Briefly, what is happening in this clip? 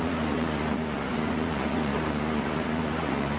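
Steady low mechanical drone with a few held humming tones, the engine-like background hum of a railway station.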